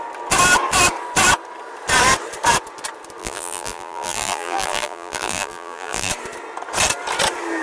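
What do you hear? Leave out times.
A series of short, sharp knocks and clatters, about a dozen spread through, from plywood pieces, clamps and a cordless impact driver being handled on a workbench.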